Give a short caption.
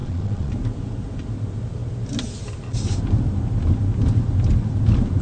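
Steady low rumble of a car heard from inside its cabin.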